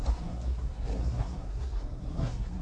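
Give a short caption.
A vehicle driving along a rough dirt road, heard from inside.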